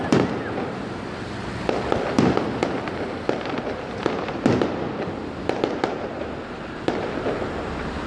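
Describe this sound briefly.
Fireworks display: a quick, irregular run of sharp bangs and crackling reports from bursting shells.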